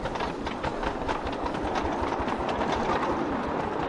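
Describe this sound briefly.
Miniature live-steam locomotive starting away with its cylinder drain cocks open.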